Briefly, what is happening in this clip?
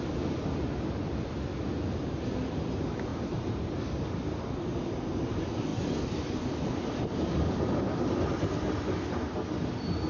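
Korail 341000-series electric multiple unit running into the station and slowing, its wheels rumbling on the rails.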